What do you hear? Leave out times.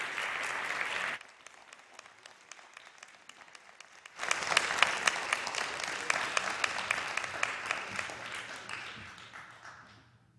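A congregation applauding.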